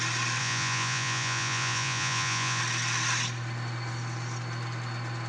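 South Bend 13-inch metal lathe running with a steady motor hum while turning bronze stock, with a loud hiss from the cut and from the chip brush on the spinning work. The hiss stops abruptly about two-thirds of the way through as the cut ends, and the motor hum cuts off at the very end when the lathe is switched off.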